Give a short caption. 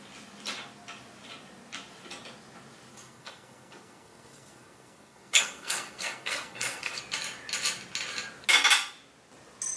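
Metal tool parts clinking and clicking as a headset press is fitted and turned on a bicycle frame's head tube. The clicks come in clusters of quick taps.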